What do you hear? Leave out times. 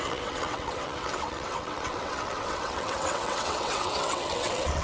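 Radio-controlled scale off-road crawlers driving slowly over river stones: a faint electric-motor and gear whine with tyres grinding on rock.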